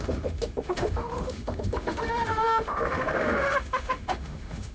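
Chickens clucking and calling in a coop, a mixed flock of hens and roosters. There are short clucks throughout, and a longer drawn-out call about two seconds in, followed by another.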